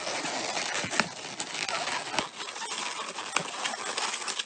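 Latex 260Q modelling balloons rubbing, squeaking and crinkling as they are handled and twisted together, with many small clicks and squeaks.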